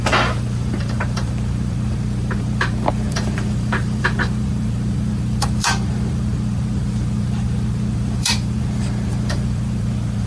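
A VWR DVX-2500 multi-tube vortexer, switched on but not yet shaking, giving a steady low electrical hum. A few sharp clicks sound over it, the two loudest about six and eight and a half seconds in.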